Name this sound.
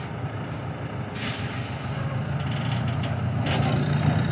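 tractor engine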